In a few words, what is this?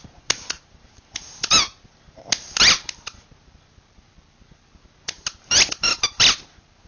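squeaky toy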